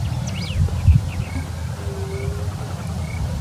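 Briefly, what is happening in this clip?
Chorus of Argentine common toads (Rhinella arenarum) calling in breeding season, a low, pulsing drone throughout.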